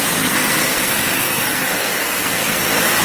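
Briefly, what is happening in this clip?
Dyson vacuum cleaner running steadily, sucking up dirt.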